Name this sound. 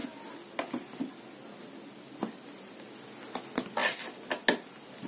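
cat claws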